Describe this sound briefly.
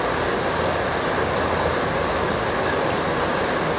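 A steady, unchanging rushing noise with no distinct sounds standing out from it.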